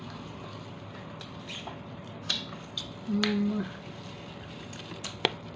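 A few short, sharp crackles of a plastic bag of soup being handled and opened, over a steady background hum, with a short hummed "mm" from a person a little past halfway.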